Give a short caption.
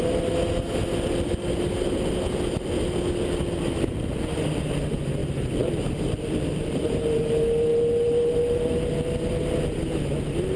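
Suzuki GSX-R 600's inline-four engine running under load, its pitch rising and falling with throttle and gear changes, over a steady rush of wind and road noise on the bike-mounted camera's microphone.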